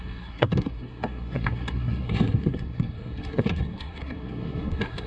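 Conch shells being handled and cleaned: scattered sharp clicks and knocks of shell, over a steady low rumble.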